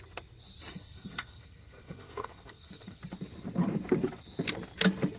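Scattered light clicks and rustling of hands handling wiring against a plastic engine-bay fuse box, busier about four seconds in.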